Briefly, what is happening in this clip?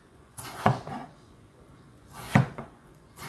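Chef's knife slicing thin Hasselback cuts into a raw potato held between two wooden spatulas, each stroke ending in a knock as the blade comes down on the wood.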